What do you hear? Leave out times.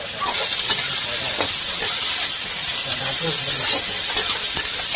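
Metal spatula scraping and clacking against a steel kadhai as sponge gourd flowers, green chillies and garlic are stirred and dry-roasted without oil.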